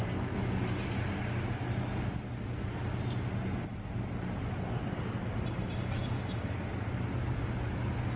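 Steady city traffic noise from the streets below, a continuous wash of vehicle sound with a low steady hum underneath.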